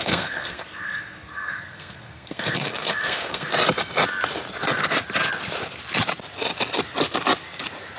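Kitchen knife cutting through the packing tape and corrugated cardboard of a shipping box, with a quick run of sharp, irregular slicing and tearing sounds from about two and a half seconds in until near the end.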